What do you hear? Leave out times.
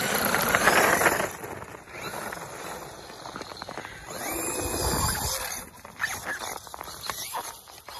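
Traxxas E-Revo 2.0 RC truck's electric motor whining up and down on the throttle, its tyres spinning and sliding on snow and ice.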